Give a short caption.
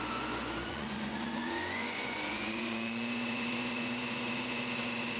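Motorcycle engine running steadily.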